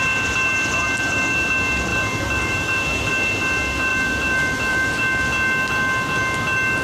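Railroad grade-crossing warning bell ringing steadily with a high, continuous ring over the low rumble of an approaching train.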